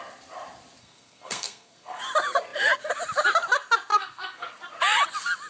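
A BB gun fires once with a sharp pop about a second in. Then people break into giggling laughter in short, quick bursts.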